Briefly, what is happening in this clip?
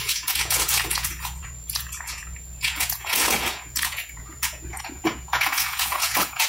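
Java macaques grooming a person's hair and face right beside the microphone.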